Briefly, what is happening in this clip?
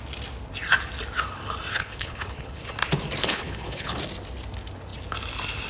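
Hard, powdery freezer frost being bitten and chewed, giving many sharp, irregular crunches, with a few brief squeaks.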